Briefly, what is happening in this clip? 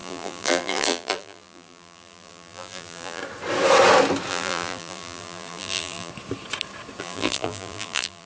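Clicks and knocks from handling a Tchibo Cafissimo Mini capsule coffee machine.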